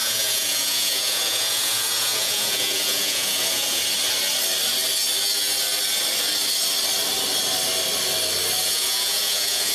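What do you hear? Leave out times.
Makita twin-disc wall chaser cutting parallel grooves into a brick wall for electrical conduit.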